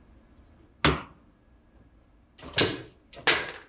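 Three sharp knocks as a padded detachable arm is pushed and worked onto a dress-form mannequin's shoulder: one about a second in, then two close together near the end.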